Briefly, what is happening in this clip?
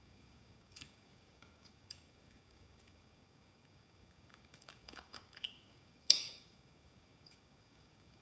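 Small plastic cosmetic pots being handled, opened and emptied into a glass baking dish: scattered clicks, taps and snaps of lids and containers, with a few short stretches of rustling and scraping.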